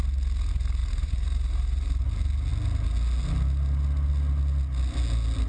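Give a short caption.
Side-by-side UTV engine running under way, heard from inside the open cab, with a deep steady drone.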